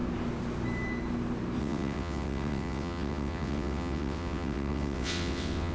Sound effects > Objects / House appliances
Recording of the local laundromat as people wash clothes and dry them in washers and dryers. some scuffels, rummaging through clothes , vents, ticking, beeping, machines, and distant bangs and thuds. Money machine dispensing change in background. Recorded with Tascam DR-05 field recorder and processed lightly with Reaper.